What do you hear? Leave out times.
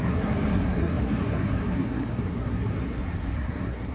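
Passenger train passing close by on the track.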